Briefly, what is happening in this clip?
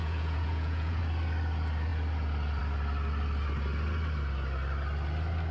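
Diesel engine of a 4x4 pickup running steadily at low revs under load as the truck crawls up a steep, muddy, rutted climb, its pitch rising and falling slightly.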